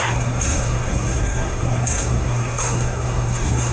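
Light clicks and taps of a drill and mixing gear being handled and set down on a workbench, a few scattered single clicks over a steady low hum.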